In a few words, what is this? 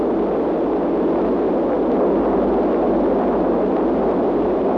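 submarine machinery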